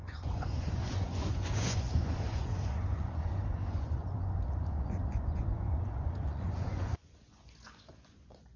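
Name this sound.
dog eating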